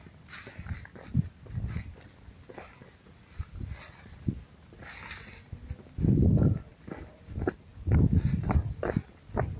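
Footsteps on a dirt trail and grass brushing past the walker, with short hissy rustles. In the second half come two loud low rumbling buffets, like wind or handling on a handheld camera's microphone, and a few sharp knocks near the end.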